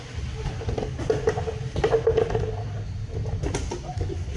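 A few short, low pitched calls about one to two seconds in, over a steady low outdoor rumble and scattered light clicks.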